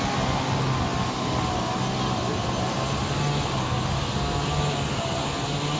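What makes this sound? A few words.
motor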